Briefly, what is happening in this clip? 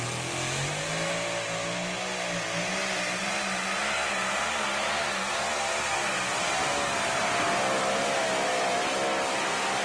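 Modified pulling tractor's engine running flat out under load as it pulls the sled.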